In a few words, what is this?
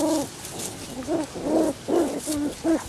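puppy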